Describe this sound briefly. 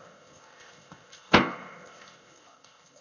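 Heavy meat cleaver chopping through a dressed guinea fowl onto a thick wooden chopping board.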